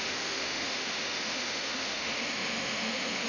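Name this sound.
band saw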